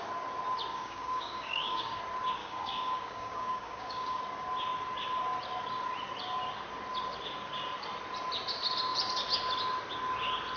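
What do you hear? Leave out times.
Small birds chirping and twittering in short, repeated bursts, faint. A thin steady high tone sounds underneath.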